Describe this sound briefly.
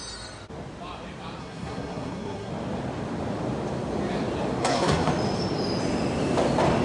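MBTA Orange Line subway train moving through an underground station, its steel wheels squealing high-pitched over a steady rumble. The squeal comes in two long stretches.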